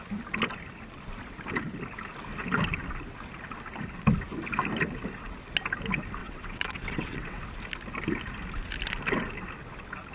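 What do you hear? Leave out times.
Racing canoe being paddled on a river: repeated splashing paddle strokes dipping and pulling through the water, over a steady wash of water along the hull.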